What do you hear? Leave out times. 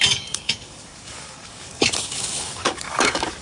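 Scattered knocks, clicks and clinks of cooking gear and containers being handled.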